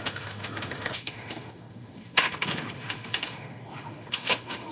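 Scattered light clicks and knocks of a Freightliner Cascadia's plastic coolant expansion tank being handled and pushed into its mounts, with the sharpest knocks about two and a half seconds in and again near four and a half seconds.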